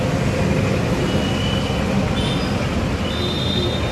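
Steady street-stall background noise: an even low rumble with a hiss over it, and a few short, thin high squeaks in the second half.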